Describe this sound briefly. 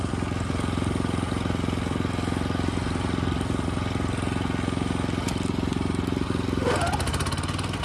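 OREC HRC664 walk-behind hammer knife mower running: a steady engine drone mixed with the rushing noise of the flail rotor cutting grass.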